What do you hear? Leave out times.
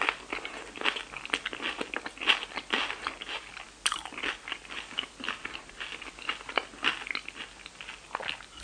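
Close-miked eating: steady crunchy chewing of nachos, tortilla chips with soft toppings.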